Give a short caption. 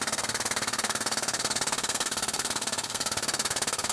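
Air-over-hydraulic pump chattering rapidly and steadily as it drives the hydraulic hole punch's ram through 11 gauge steel plate.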